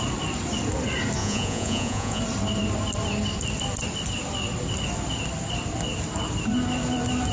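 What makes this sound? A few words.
chirping animal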